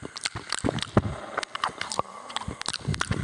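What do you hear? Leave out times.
A chocolate Labrador eating raw meat and vegetables off a plate.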